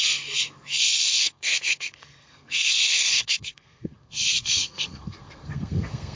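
A person making loud hissing "shh" sounds four times in short bursts; near the end, ducks begin quacking.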